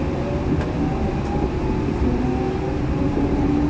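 Yurikamome 7300-series rubber-tyred automated guideway train heard from inside the car: a steady rumble of tyres on the guideway with the traction motor whine slowly rising in pitch as it gathers speed after a station.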